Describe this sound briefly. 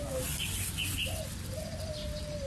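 A dove cooing over and over in the same phrase: a short note.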